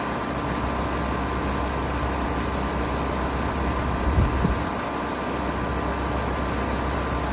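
2014 Payne PH13 2.5-ton heat pump outdoor unit running steadily in heat mode, its compressor and fan giving a steady low hum with a faint higher whine. Two brief low bumps about halfway through.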